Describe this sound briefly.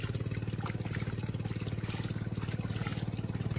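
Water sloshing and trickling as sand is swirled in a gold pan.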